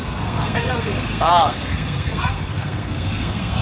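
Busy street traffic: a steady low rumble of passing engines and tyres, with a few short calls from voices nearby, the clearest about one and a half seconds in.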